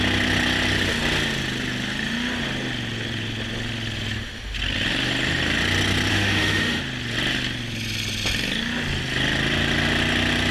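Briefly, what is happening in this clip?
A jon boat's motor running under way, its pitch rising and falling several times as the throttle is worked, over a steady hiss.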